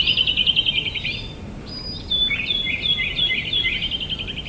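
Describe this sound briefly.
Outdoor chorus of chirping birds over a low, steady rumble.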